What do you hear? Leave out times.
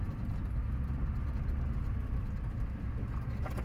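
RV driving slowly over gravel, heard inside the cab.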